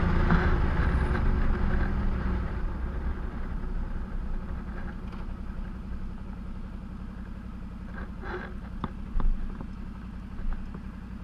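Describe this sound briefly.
Road ride heard through a moving camera.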